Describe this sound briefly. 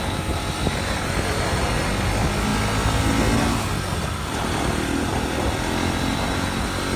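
Motorcycle engine running while riding, its pitch rising and falling gently as the speed changes.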